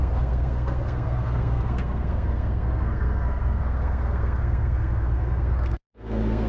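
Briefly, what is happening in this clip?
UTB Universal 650 tractor's four-cylinder diesel engine running steadily, heard from inside the cab while the tractor pulls a corn planter across the field.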